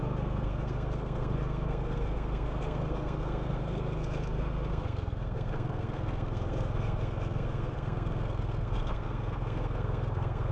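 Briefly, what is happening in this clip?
Motorcycle engine running steadily under way, with a constant rush of road and wind noise.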